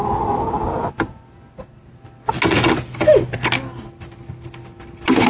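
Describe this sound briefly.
Domestic hens clucking.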